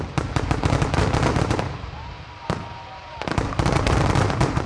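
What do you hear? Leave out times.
A rapid barrage of aerial firework shells bursting, many bangs and crackles overlapping in waves, with a few brief lulls between volleys.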